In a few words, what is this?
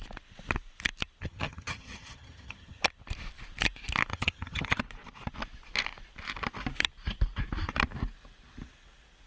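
water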